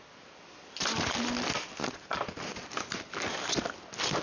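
Hands fumbling with the camera right at its built-in microphone: crackling, rustling handling noise with several sharp knocks, starting about a second in.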